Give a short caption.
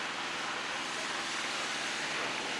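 Crowd of spectators applauding at a race finish: a loud, even noise without a break.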